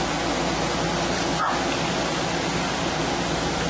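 Steady low room hiss and hum, broken once, about one and a half seconds in, by a single short, sharp sound.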